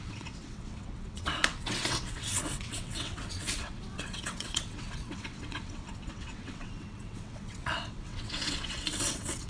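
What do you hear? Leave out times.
A person biting and chewing lobster meat.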